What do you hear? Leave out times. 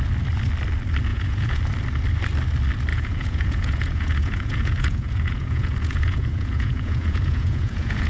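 Wind buffeting the microphone of a camera riding along on a moving bicycle: a steady low rumble.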